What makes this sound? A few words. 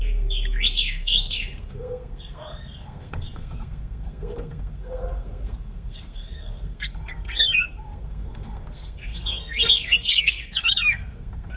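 songbird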